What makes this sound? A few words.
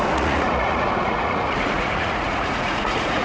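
diesel locomotive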